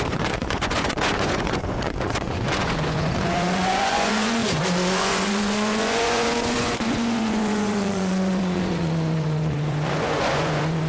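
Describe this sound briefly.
Racing sidecar outfit's engine at speed on track, very loud, its pitch climbing, dipping sharply and climbing again, under heavy wind noise on the onboard microphone.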